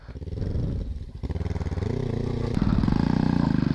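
Motorcycle engine revving under load as the bike tries to climb out of rocks it is stuck in. It runs lower at first, then gets much louder and stays up about three seconds in.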